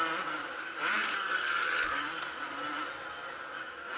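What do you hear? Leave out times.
Yamaha YZ125 two-stroke motocross engine heard onboard, revving up and falling back again and again as the throttle is worked around the track.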